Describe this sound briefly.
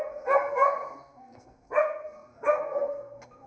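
Dogs in shelter kennels barking.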